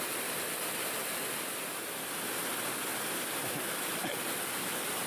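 River water rushing steadily over and around boulders in a rapid, an even, continuous wash of noise, with a few faint short clicks a little after three and a half seconds in.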